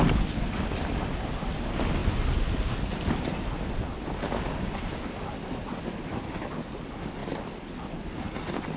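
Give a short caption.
Dog sled gliding along a groomed snow trail.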